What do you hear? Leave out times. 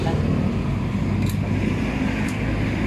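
A motorcycle engine running steadily.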